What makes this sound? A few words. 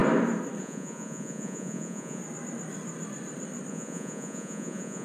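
insects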